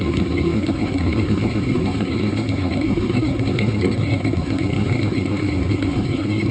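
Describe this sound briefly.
Motorcycle engine running steadily at a slow parade pace, heard close up from the bike the camera is mounted on.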